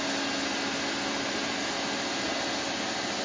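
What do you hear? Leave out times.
Steady machine hum and fan-like whir from a powered-up Kitamura Mycenter-1 vertical machining center and its electrical cabinet.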